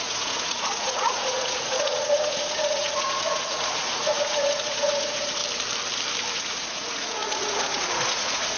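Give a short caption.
Splash-pad water jets spraying up and pattering back onto wet pavement, a steady rain-like hiss.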